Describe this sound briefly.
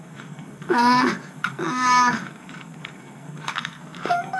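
A child's voice making about five short wordless vocal sounds, spread out between quieter stretches, with a few faint light clicks in between.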